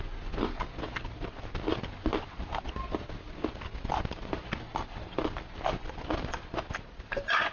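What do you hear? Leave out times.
Close-miked chewing: a person biting and chewing a mouthful of food.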